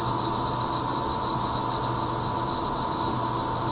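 Pencil scratching on paper in quick back-and-forth strokes, shading in curved lines.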